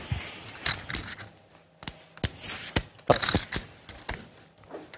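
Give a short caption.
Poker chips clicking and clattering at the table, an irregular run of sharp clicks with a couple of brief rattling flurries.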